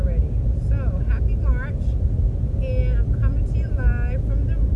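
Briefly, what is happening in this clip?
Steady low rumble of road and engine noise inside a moving car's cabin, under a woman talking.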